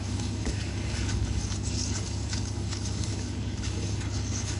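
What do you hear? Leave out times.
Kitchen background: a steady low hum from running equipment.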